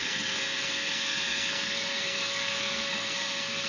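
Household vacuum cleaner set to blow, running steadily at full power with a steady whine, blowing air into a boat's diesel fuel tank to stir the fuel around.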